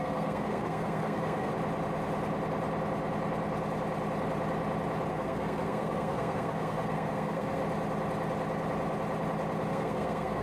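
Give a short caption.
Cargo ship's diesel engine running steadily as the ship gets under way, an even, unchanging drone.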